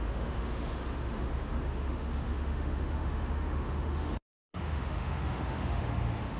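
Road traffic: coach buses and cars passing, a steady low engine rumble with tyre noise. The sound drops out completely for a moment about four seconds in.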